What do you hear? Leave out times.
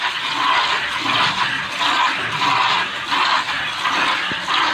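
Milk squirting from a buffalo's teats into a plastic bucket under two-handed hand milking, in a steady rhythm of short spurts.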